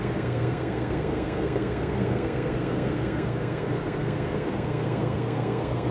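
A steady mechanical hum with an even airy noise underneath, unchanging throughout.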